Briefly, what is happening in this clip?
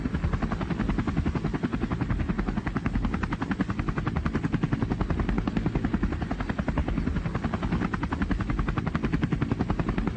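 Helicopter in flight heard from inside the cabin.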